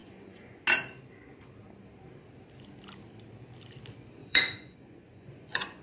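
Steel spoon stirring and scraping damp semolina in a glass bowl, with a few sharp clinks of the spoon against the glass: a loud one about a second in, another with a short ring at about four and a half seconds, and smaller ones near the end.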